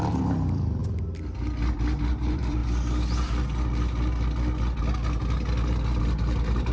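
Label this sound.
car engine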